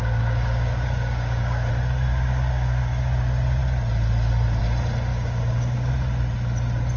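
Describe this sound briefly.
Heavy diesel engine running steadily at a low, even pitch, the note shifting slightly now and then.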